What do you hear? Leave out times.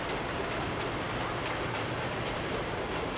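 VIA Rail passenger coaches rolling past on a steel girder bridge.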